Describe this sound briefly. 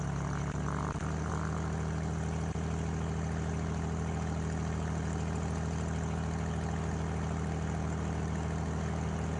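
Cessna 205's six-cylinder piston engine and propeller running at low power on the ground, a steady drone.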